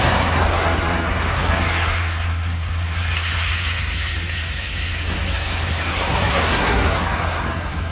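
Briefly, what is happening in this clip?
Wind gusting across the microphone: a rushing hiss that swells and eases several times over a steady low rumble.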